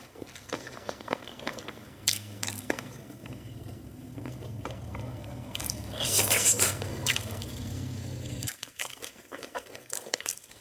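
Close-up mouth sounds of eating by hand: biting and chewing mouthfuls of dhido, potato curry and leafy greens, with wet squishes and small crunches. A low steady hum runs beneath and cuts off suddenly about eight and a half seconds in.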